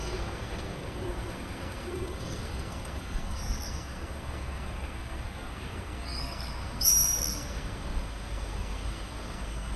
Poznan, Lazarz district, city ambience
recorded on my friends balcony